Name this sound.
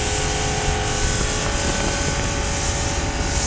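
cooling tower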